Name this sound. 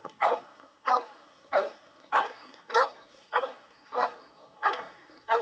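dog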